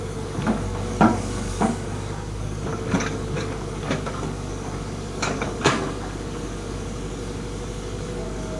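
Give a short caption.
Hitachi hydraulic excavator digging.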